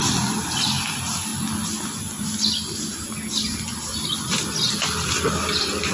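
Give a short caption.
Birds chirping in many short, quick calls, one after another.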